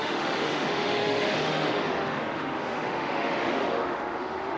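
Steady rush of wind over a handlebar-mounted camera's microphone as an electric bike rides along a street, with tyre and road noise underneath.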